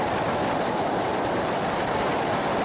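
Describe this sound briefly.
Ultralight flying boat in flight: its engine and propeller drone blend with wind rushing over the aircraft-mounted camera into one steady, loud, even rush.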